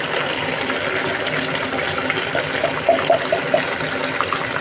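Melted ghee poured in a thin stream onto a simmering egg curry in a frying pan: a faint trickle and the low bubbling of the curry, with a few soft clicks a little after halfway.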